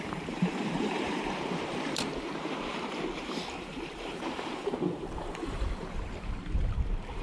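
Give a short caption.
Small waves washing and fizzing over a rocky shore ledge, with wind on the microphone and a few sharp clicks.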